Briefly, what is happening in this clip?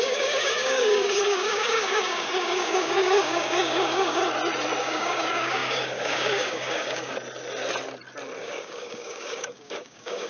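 Electric motor and gearbox of an RC scale rock crawler whining as it climbs over rock, the pitch rising and falling with the throttle.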